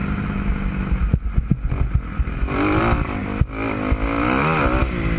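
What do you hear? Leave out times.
Dirt bike engine being ridden hard, revving up and dropping back again and again as the rider works the throttle and gears, with wind rushing over the helmet-mounted camera.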